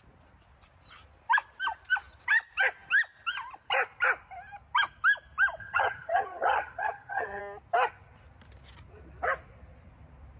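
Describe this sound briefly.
Young Belgian Malinois puppy barking and yipping in quick excited bursts, in clusters with short pauses between them.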